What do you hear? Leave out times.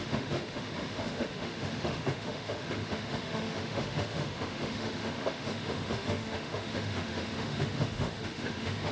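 Passenger train carriage running on jointed track: wheels clattering over rail joints and points with a steady rumble.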